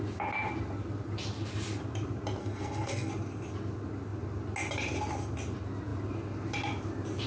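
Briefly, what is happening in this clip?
Kitchen glassware and a metal spoon clinking as dry batter ingredients are tipped and spooned into a glass mixing bowl: a handful of separate sharp clinks and taps.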